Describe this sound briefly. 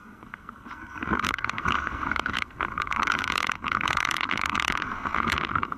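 Mountain bike ridden over rough ground, heard through a handlebar-mounted action camera: the bike and camera mount rattle and knock with each bump over rushing noise.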